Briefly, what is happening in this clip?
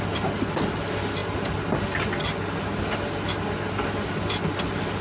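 Philips D180 tumble dryer running with a steady low motor hum as the drum turns. A few sharp knocks come through.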